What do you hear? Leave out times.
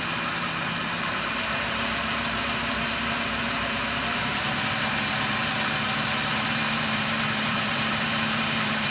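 Metal lathe running, spinning a disc held off-centre in a four-jaw chuck: a steady mechanical hum and whine.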